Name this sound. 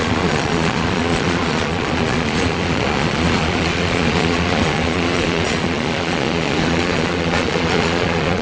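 freight train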